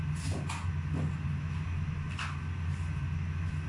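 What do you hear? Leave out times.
Kitchen range hood fan running with a steady low drone. Short light clinks of cookware and utensils come now and then.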